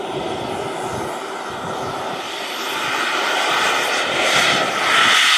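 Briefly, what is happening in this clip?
Twin turbine engines of a radio-controlled Airworld Me 262 jet at takeoff power, through the takeoff run and climb-out.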